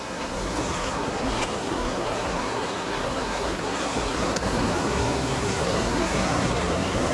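Ocean surf breaking and washing up over the sand: a steady rush of waves.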